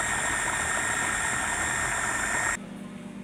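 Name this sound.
blender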